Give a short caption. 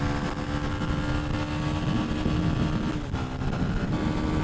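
Yamaha WR 125 X's 125 cc single-cylinder four-stroke engine under way. The revs climb and level off in steps as it pulls through the gears.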